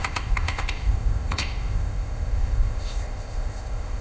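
Computer keyboard typing: a quick run of key clicks in the first second and one more click a little later, then a low steady room hum.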